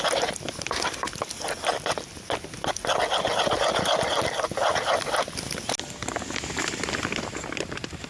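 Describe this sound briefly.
A spoon mixing a soft mash with cream in a clay bowl.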